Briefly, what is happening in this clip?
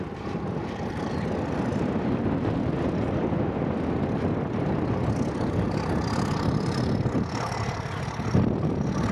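A BR Class 31 diesel locomotive's English Electric 12SVT engine working hard as it hauls a passenger train past.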